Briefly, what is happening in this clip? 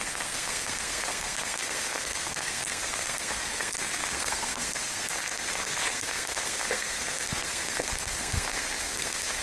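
Steady rain falling, with many scattered individual drops ticking sharply on nearby surfaces. Faint low rumbles come a few times.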